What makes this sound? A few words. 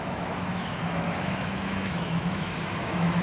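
motorcycle engine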